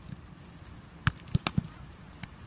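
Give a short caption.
Footballs being kicked and controlled on grass: sharp thuds of boot on ball, about seven in all.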